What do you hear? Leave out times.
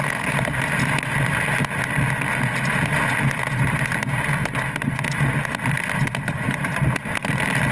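Heavy rain mixed with hail pelting a car's roof and windscreen, heard from inside the cabin: a dense, steady hiss full of small hits.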